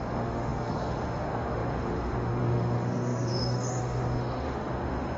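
Woodland ambience: a low steady hum that swells a little in the middle, with a few faint, high songbird chirps and short downward-slurred notes scattered over it.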